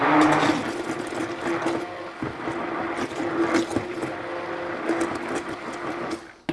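Electric blender running steadily, puréeing a salad dressing of potatoes and sour cream. The motor stops about six and a half seconds in, followed by a few short knocks.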